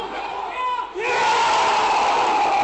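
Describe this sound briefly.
Football stadium crowd shouting.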